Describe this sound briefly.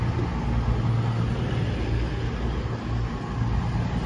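Two coupled CrossCountry Voyager diesel multiple units, a Class 220 and a Class 221, pass slowly through a station. Their underfloor diesel engines give a steady low drone over the running noise of the wheels on the rails.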